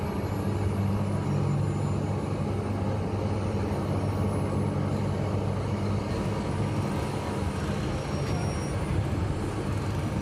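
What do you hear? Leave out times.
A large engine running steadily.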